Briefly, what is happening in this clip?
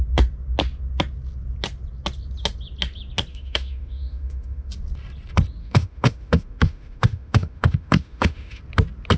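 Hatchet chopping a point onto a wooden stake.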